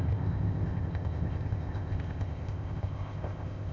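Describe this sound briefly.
Pelegrin Tarragon ultralight's piston engine and propeller running at low power while taxiing, a steady deep drone.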